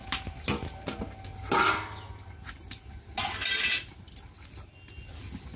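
Metal cooking pot and lid clattering: a few light clicks, then one loud ringing metal clang about one and a half seconds in as the lid is set on, and a short scraping rasp a little later.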